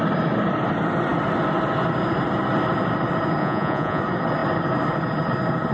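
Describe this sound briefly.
Helicopter engine and rotor noise heard from inside the cabin in flight: a loud, steady drone with a constant whine running through it.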